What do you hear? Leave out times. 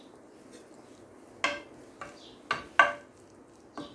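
A wooden spoon knocking against the rim of a glass baking dish while spreading rice in it.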